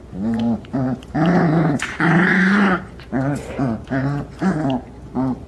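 Dogs play-growling: a string of short, pitched growls, about two a second, with a longer, rougher growl near the middle.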